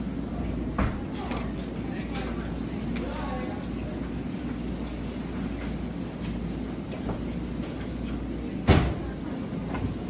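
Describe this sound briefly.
Steady low hum of background machinery with faint voices in the distance, and two sharp knocks on the cutting table as a haddock is filleted by knife.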